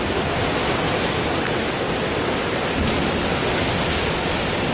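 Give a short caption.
Sea surf washing on a rocky shore: a steady rushing noise that swells and eases.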